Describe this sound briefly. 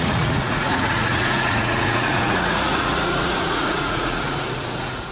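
Holden Barina (Suzuki Swift) hatchback's small petrol engine running at low revs.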